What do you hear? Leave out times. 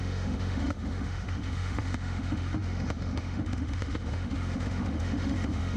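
McCormick-Deering Super M tractor's four-cylinder gasoline engine running steadily while the tractor drives down the road, with a deep, even exhaust note.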